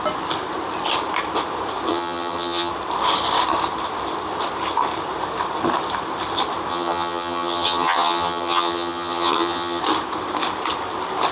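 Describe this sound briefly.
Close-up mouth sounds of a person eating spicy chicken feet and fried noodles by hand: irregular wet chewing, smacking and crunching.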